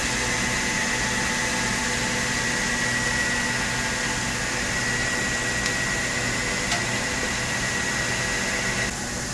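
PIC-controlled three-phase inverter driving an AC induction motor, running steadily: a low hum with a thin high whine that cuts off close to nine and a half seconds in.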